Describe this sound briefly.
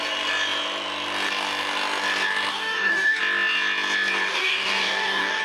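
Homemade electric-motor-driven grass chopper running with a steady whine, shredding papaya leaves and stalks fed into it.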